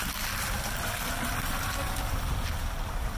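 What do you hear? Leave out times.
2018 CSC City Slicker electric motorcycle riding off and passing by, definitely quiet. A faint motor whine rises in pitch several times as it pulls away.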